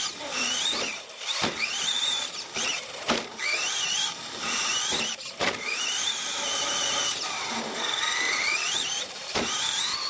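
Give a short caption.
Radio-controlled truck's electric motor whining, its pitch rising with each burst of throttle and dropping off into the corners, over and over, with scattered knocks from the truck hitting bumps and the track edge.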